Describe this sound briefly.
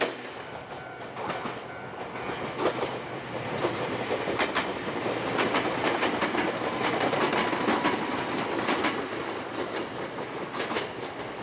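Two-car electric trains of the Ryutetsu Nagareyama Line passing, running with a steady rumble.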